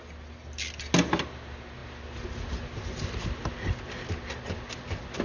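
Hands working a slit rubber heater hose off its fitting in a truck's engine bay: a couple of knocks about a second in, then a run of small irregular clicks and rattles, over a steady low hum.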